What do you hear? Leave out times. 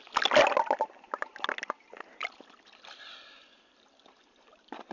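Pool water splashing and sloshing against a waterproof action camera as it dips in and out at the surface, in irregular bursts.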